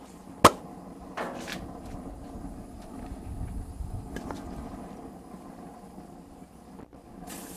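A few knocks and one sharp clack under half a second in, then an aerosol can of cooking-oil spray hissing onto the hot steel griddle plate of a gas grill near the end, greasing the plate for frying.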